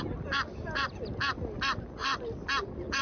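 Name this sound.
waterfowl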